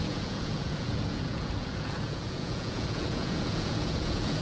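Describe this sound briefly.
Hurricane-force wind gusting through trees.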